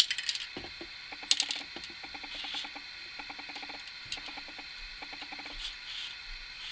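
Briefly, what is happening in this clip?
An aerosol spray grease can hissing in several short bursts through its straw onto a record-player spindle, with bouts of fast light clicking in between.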